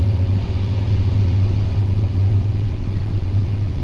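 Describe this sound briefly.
Steady low drone of a 1996 Acura Integra GSR's engine and road noise, heard from inside the cabin while cruising. It swells slightly in places as the throttle changes.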